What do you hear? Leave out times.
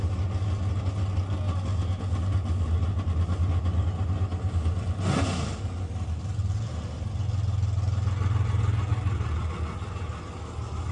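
Drag race car engine rumbling steadily, with two brief louder bursts.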